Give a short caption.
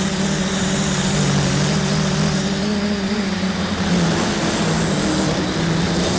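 Multicopter's electric motors and propellers heard from on board in flight: a steady buzzing hum whose pitch wavers up and down as the motor speed changes.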